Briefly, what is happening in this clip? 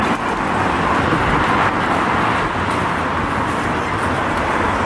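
City street ambience: a steady wash of road traffic noise, with faint voices mixed in.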